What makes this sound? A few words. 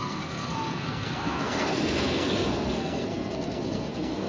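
roller coaster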